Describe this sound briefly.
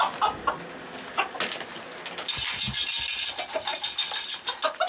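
Domestic hens and a rooster clucking in a small coop, in short repeated notes.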